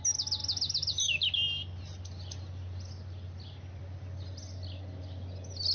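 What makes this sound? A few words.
songbird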